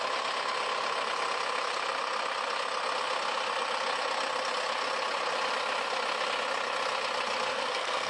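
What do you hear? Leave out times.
Zetor 9641 tractor's four-cylinder diesel engine running steadily under load while pulling a four-furrow plough through the soil.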